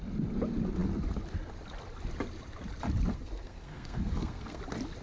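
Paddleboard moving through river water: a steady low rush of water and wind on the microphone, with scattered knocks of paddles and feet against the board.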